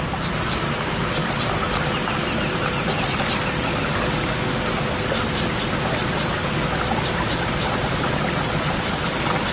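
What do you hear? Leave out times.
Steady outdoor ambience of water trickling through a shallow grassy channel, with a constant high insect drone over it.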